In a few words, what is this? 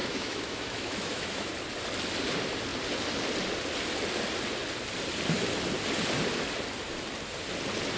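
waves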